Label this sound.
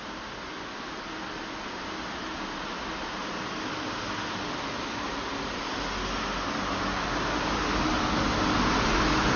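garbage truck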